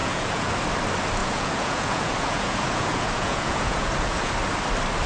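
Waterfall on a river rushing steadily, an even hiss of falling water.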